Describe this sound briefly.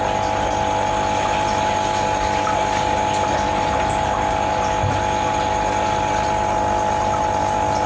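Aquarium aeration running steadily: an air pump humming and water bubbling from an air stone.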